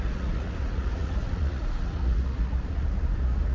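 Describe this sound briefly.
Street traffic.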